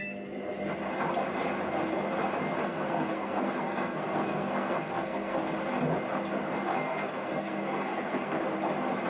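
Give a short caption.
Gorenje WaveActive washing machine drum tumbling a wet load in the C09 service-test step: a steady motor whine as the drum turns.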